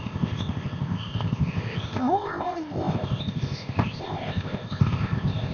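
An idling engine pulsing rapidly and steadily, with a few short vocal calls that slide up and then down near the middle.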